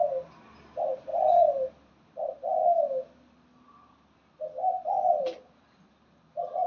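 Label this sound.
spotted dove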